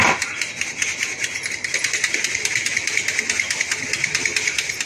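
Fine-mesh steel flour sieve being shaken over a steel plate, its rim rattling against the plate in a fast, even rhythm as ragi flour sifts through.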